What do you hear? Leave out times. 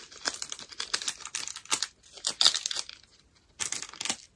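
Foil wrapper of a Topps Opening Day baseball card pack crinkling and tearing open, in irregular crackly rustles with short pauses.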